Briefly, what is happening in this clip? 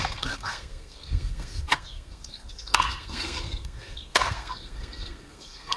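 Axe chopping into a pig's head on a wooden chopping stump.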